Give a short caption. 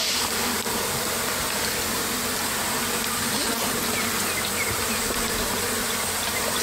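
Flies buzzing around a fresh carcass, faint and steady, with a few soft clicks.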